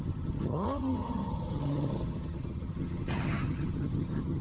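Sportbike engines idling at a stop. About a second in, one is blipped: a quick rev that shoots up and then falls back to idle over about two seconds.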